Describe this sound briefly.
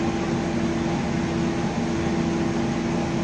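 A 75-ton mobile crane's engine running steadily while it holds a suspended load. It gives a constant drone with a steady hum that holds one pitch.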